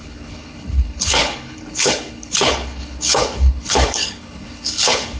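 A cleaver chopping green onions on a wooden cutting board. A couple of light taps come first, then about six sharp, unevenly spaced strikes from about a second in.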